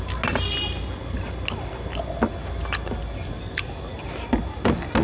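Close-up eating sounds: chewing, and fingers mixing rice on a stainless steel plate. Scattered sharp clicks, with a loud one about half a second in and two loud ones close together near the end.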